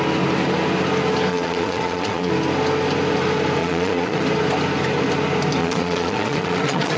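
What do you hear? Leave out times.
New Holland 6090 tractor's diesel engine running steadily at about 1500 rpm under ploughing load, heard from inside the cab.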